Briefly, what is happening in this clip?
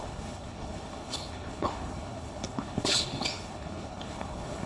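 Tennis rally on a hard court.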